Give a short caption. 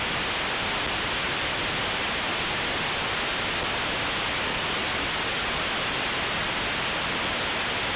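Steady, loud rush of wind over a motorcycle-mounted camera's microphone at motorway speed: an even hiss with no engine note or other sound standing out.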